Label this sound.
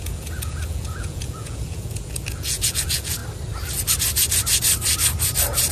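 brush scrubbing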